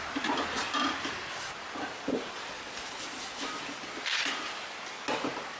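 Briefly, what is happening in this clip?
Scattered faint clicks and light knocks of a plastic switch wall plate being handled and screwed on with a screwdriver.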